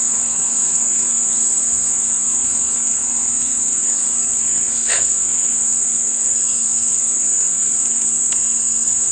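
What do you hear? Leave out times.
Insect chorus: a continuous high-pitched shrill drone that holds steady without a break.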